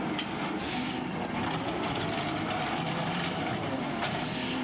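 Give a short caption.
McNeilus ZR automated side-loader garbage truck with its diesel engine revved hard, just short of the rev cut-out, its pitch rising and falling as the hydraulic arm grabs and dumps carts.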